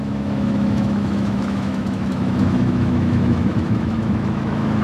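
Chrysler 300 sedan's engine running hard as the car drives fast along a dirt road, with steady tyre noise on the dirt. It grows louder over the first second or so, then holds steady.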